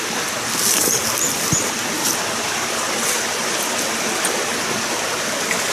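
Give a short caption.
Small mountain stream flowing steadily over rocks, with a few sharp small clicks scattered through it, about four in all.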